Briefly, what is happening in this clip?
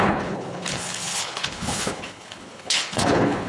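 Hand sanding a Citroën DS metal trunk lid after dent repair: quick back-and-forth scraping strokes in several long spells, with a couple of sharp knocks in between. The sanding shows up the spots that are still low.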